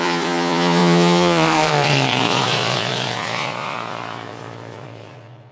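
Airplane flying past: the engine grows louder, drops in pitch as it passes about one and a half seconds in, then fades away.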